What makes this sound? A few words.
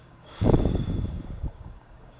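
breathing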